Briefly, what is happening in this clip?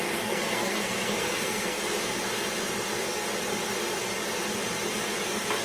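Handheld gas-canister blowtorch burning with a steady hiss, its flame heating a small traditional pressure popcorn machine.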